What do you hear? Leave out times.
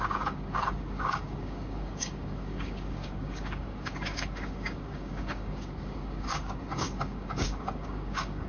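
Plastic keycaps of a mechanical keyboard being pulled off, handled and set down on a desk.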